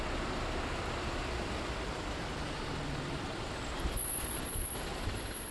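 A city bus running past in street traffic, a steady low engine and road rumble, with a few low bumps in the second half.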